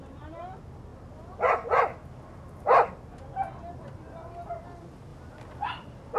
In a street from the high part of Valparaiso, on top of the hill, a dog barking, some others answering far away. Light voices of neighbors and light wind.
Recorded by a MS Setup Schoeps CCM41+CCM8
In a Cinela Leonard Windscreen
Sound Devices 302 Mixer and Zoom H1 Recorder
Sound Reference: 151202ZOOM0008
GPS location isn't exact.